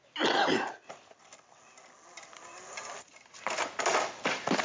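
A small scooter shoots out from under its rider as she falls: a brief high squeal, then a quick run of clattering knocks from about three and a half seconds in. A short shout-like burst comes about half a second in.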